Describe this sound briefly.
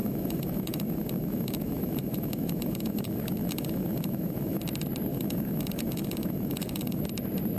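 Cabin noise of a Boeing 737-200 at take-off thrust, its Pratt & Whitney JT8D engines giving a loud, steady, deep roar.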